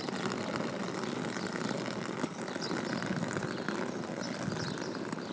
Pilot case on cobblestones, birdsong, Wolfgang Windgassen-way, Pilotenkoffer auf Kopfsteinplaster, Vogelgezwitscher, Wolfgang-Windgassen-Weg, Stuttgart
Stuttgart, Germany, June 2012